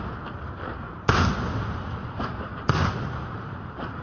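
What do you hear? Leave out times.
Aerial firework shells bursting in a large display.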